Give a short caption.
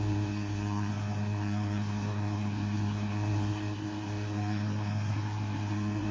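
Mobile crane's engine running with a steady drone under the load of hoisting a mobile home off the ground.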